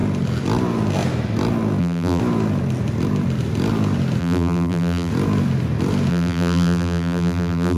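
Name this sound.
ATV engine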